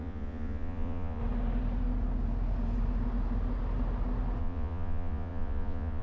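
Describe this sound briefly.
A motor vehicle's engine running steadily with a low, even hum, like a vehicle idling close by.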